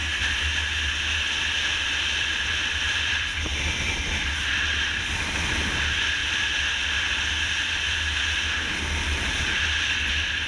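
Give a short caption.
Steady rush of wind and road noise from a motorcycle cruising at highway speed, with a constant low rumble underneath.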